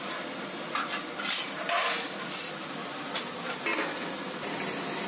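Whole spices (bay leaves, cardamom, peppercorns, cinnamon sticks) sizzling and crackling in hot oil in an aluminium pot. Just before four seconds in, a steel plate clanks onto the pot as a cover against spattering spices.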